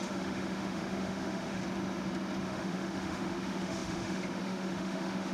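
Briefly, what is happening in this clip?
Volvo EC 480E HR demolition excavator's diesel engine running with a steady hum under hydraulic load, while its Demarec MQP-60 multi-processor crushes concrete rubble with occasional cracking.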